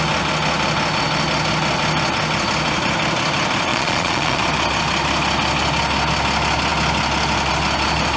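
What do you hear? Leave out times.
International MaxxForce 10 9.3-litre inline-six turbo diesel idling steadily in a bucket truck.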